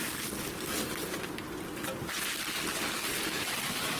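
Clear plastic bag and bubble wrap crinkling as a boxed metal antenna tuner is handled and unwrapped, louder from about halfway through.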